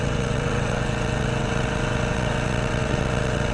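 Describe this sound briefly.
Small gasoline engine of a hydraulic log splitter running steadily.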